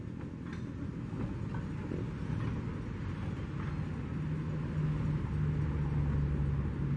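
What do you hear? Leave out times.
Loaded mineral hopper wagons of a freight train rolling past at close range: a continuous rumble and clatter of steel wheels on the rails.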